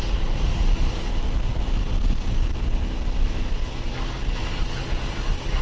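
Norfolk Southern diesel freight locomotive approaching a grade crossing, its engine giving a steady low rumble, with wind buffeting the microphone.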